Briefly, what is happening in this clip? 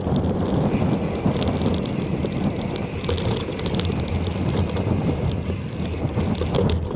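Wind buffeting the action camera's microphone on a fast mountain-bike descent over a dirt trail, over the rumble of tyres on dirt and many small rattles and clicks from the bike over bumps.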